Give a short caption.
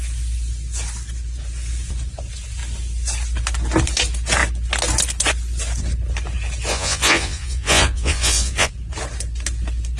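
Fluffy slime being stretched and squeezed by hand: soft, irregular crackling and tearing as the slime pulls apart.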